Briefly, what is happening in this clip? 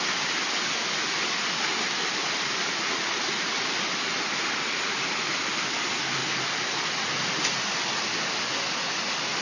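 Steady rush of creek water pouring over small rock-ledge waterfalls.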